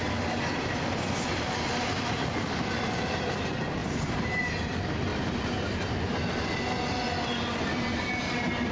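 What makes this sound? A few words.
freight train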